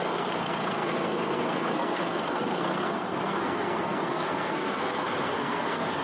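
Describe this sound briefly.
New Holland L425 skid steer's four-cylinder Wisconsin engine running steadily, with scattered clanks and knocks from the machine.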